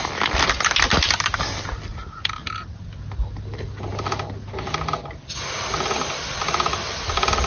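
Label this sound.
chain lube spray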